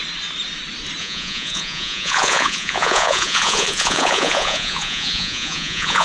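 A hooked small smallmouth bass splashing at the surface while it is played in, in irregular splashes that start about two seconds in, with a few sharp clicks near the end.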